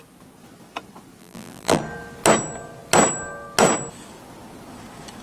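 Four hammer blows on a steel punch, roughly two-thirds of a second apart, peening a rivet into a circular saw's steel base-plate bracket. Each strike rings briefly like metal.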